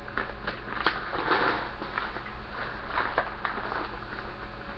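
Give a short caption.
A person chewing a mouthful of coconut P Nutties candy, heard as faint, irregular small clicks and crunches.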